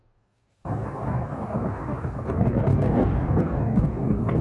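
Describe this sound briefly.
Thunderstorm.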